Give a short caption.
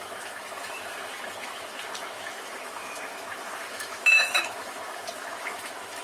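Chicken curry bubbling steadily at a simmer in a metal kadai.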